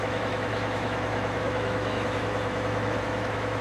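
Vehicle engine idling steadily: a constant low drone with a thin, steady hum above it.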